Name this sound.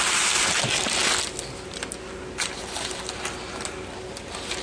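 plastic wrapping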